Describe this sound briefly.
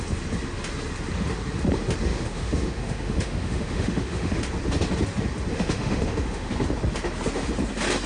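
Porbandar–Muzaffarpur Express running at speed, heard from inside the coach: a steady rumble of wheels on the rails with clickety-clack over the joints, and a few sharper clatters along the way.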